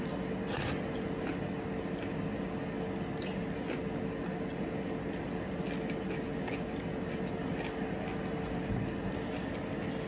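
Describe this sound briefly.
A person chewing a bite of a hot, crisp-crusted air-fried plant-based cheeseburger, a bite that is too hot to eat comfortably, over a steady low room hum.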